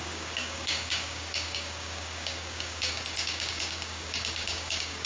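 Light, irregular clicks and taps of a paintbrush working paint in the wells of a clear plastic watercolor palette, over a low steady hum.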